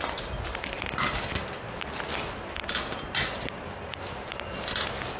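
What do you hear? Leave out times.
Cardboard box and straw packing rustling as mangoes are lifted out by hand.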